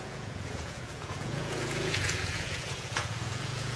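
A small motorbike engine running steadily, with two sharp clicks about two and three seconds in.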